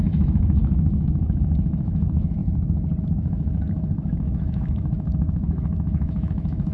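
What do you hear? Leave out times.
Wind buffeting an action camera's microphone over open water.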